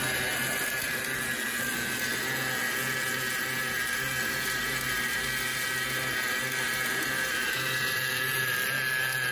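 Automatic wire-fed gas-shielded (MIG) welding arc burning steadily as the machine welds a rod end onto a hydraulic cylinder rod: a continuous hissing, crackling noise over a steady low hum, swelling slightly near the end.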